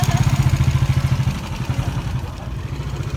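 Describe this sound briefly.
Small vehicle engine running with a fast, even throb.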